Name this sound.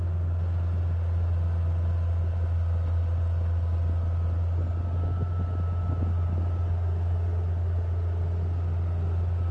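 skid steer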